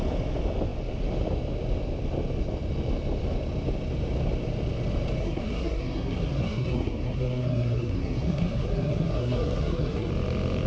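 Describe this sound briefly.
Yamaha R3 parallel-twin motorcycle engine running under way, its pitch rising and falling as the throttle opens and closes, with wind rumble on the microphone.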